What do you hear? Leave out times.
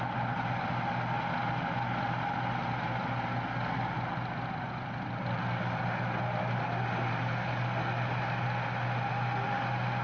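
Komatsu crawler excavator's diesel engine running steadily while it digs and loads soil into a dump truck.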